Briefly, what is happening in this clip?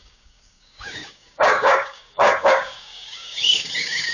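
Dogs barking in loud, sharp volleys.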